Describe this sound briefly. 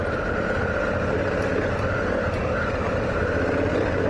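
Onboard sound of a Honda Africa Twin CRF1000's parallel-twin engine running steadily on a gravel track, mixed with wind rush and the crunch of tyres on gravel.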